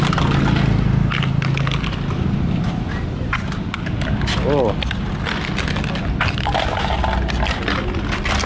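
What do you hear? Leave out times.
Crushed aluminium cans clinking and clattering as they are picked up off the asphalt and tossed into a crate, many sharp clicks scattered throughout, over a steady low traffic hum.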